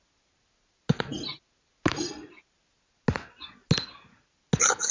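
Sharp clicks, each trailing off into a brief soft noise, in five or six short clusters after a second and a half of dead silence.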